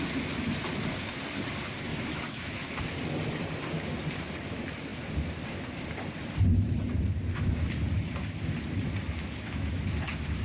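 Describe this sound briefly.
Hail and rain falling hard in a steady hiss, pelting the ground and hedges.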